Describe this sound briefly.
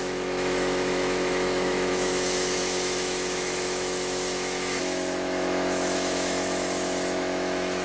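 Air compressor running with a steady hum.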